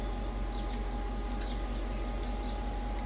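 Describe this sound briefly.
Ballast cleaner work train working slowly along the track, its machinery giving a steady drone with a held whine and many small irregular clicks.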